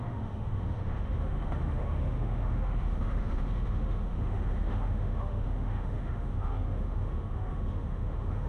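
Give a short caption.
City bus in motion, heard from inside the passenger cabin: a steady deep engine and road rumble.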